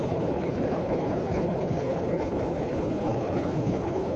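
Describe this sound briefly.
Vintage R33/R38 subway cars running at speed on elevated track, heard from inside the car: a steady rumble of steel wheels on rail with clickety-clack over the rail joints.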